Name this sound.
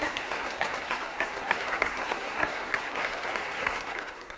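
applause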